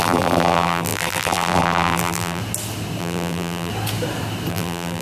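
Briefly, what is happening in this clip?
Paintball markers firing rapid strings of shots.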